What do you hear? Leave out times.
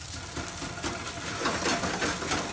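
Fried rice sizzling in a hot wok while a metal wok ladle stirs and tosses it, clacking and scraping against the pan again and again; the rice has already broken up into loose grains.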